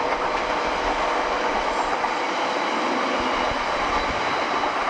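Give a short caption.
Diesel locomotive passing under full power, its engine thrashing with steady rail noise beneath.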